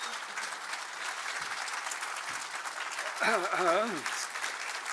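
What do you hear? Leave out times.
Audience applauding steadily.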